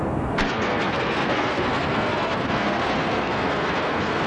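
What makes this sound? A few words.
static noise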